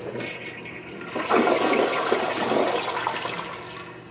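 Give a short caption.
Kohler Bancroft toilet flushing.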